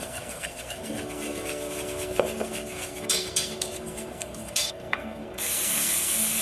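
Wire whisk scraping and rubbing against a stainless steel bowl as a dry, crumbly flour crust mix is stirred, with a few sharp knocks against the bowl. About five and a half seconds in, a steady hiss of aerosol cooking spray lasts about a second and a half and is the loudest sound.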